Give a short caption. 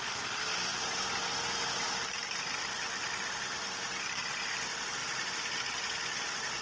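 Diesel farm tractor engine running under load, straining to pull a heavily overloaded sugarcane trolley bogged in soft sand.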